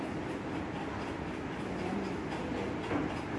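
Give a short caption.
Steady rumbling background noise, with faint voices heard briefly a few times.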